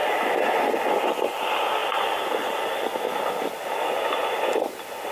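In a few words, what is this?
train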